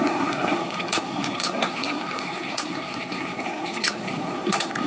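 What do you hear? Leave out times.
Water running steadily.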